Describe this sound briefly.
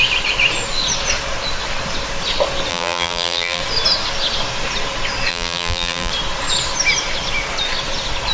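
Several wild birds singing, with many short chirps and trills overlapping throughout, over a faint steady hum.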